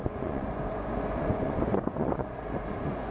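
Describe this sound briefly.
River towboat's diesel engines running steadily as it pulls away, with wind buffeting the microphone.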